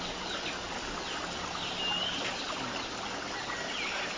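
Several short, high chirps, some gliding up or down in pitch, over a steady rushing hiss like trickling water.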